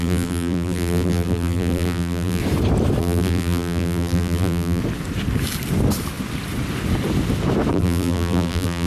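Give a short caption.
Wind buffeting the camera microphone on an open seashore.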